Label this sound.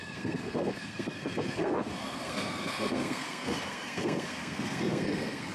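light aircraft engine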